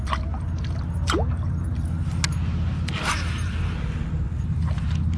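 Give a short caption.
Baitcasting reel being cranked during a lure retrieve from a kayak, a steady low hum starting just after a click, with a few light ticks and water drips over it.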